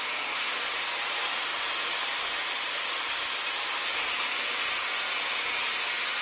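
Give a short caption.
Belt grinder running with a 240-grit belt, a hardened steel knife blade held against it: a steady grinding hiss with a high whine on top. The cutting edge is being ground thinner after heat treating.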